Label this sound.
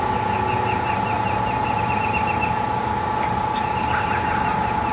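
chirping animal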